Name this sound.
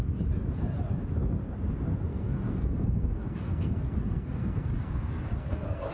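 wind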